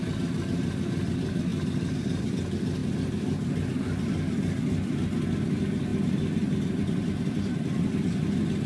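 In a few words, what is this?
car engine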